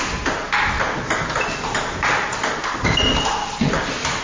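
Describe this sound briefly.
Table tennis rally.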